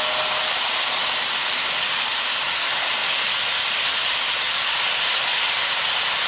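HO scale model freight cars rolling by on the track: a steady hiss of metal wheels running on the rails. A faint motor whine ends about half a second in.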